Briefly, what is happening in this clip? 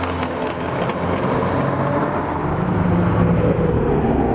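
Ferrari Testarossa's 4.9-litre V12 breathing through a Fuchs exhaust with race pipes, loud, accelerating hard and revving, its pitch climbing and dropping through gear changes across several passes.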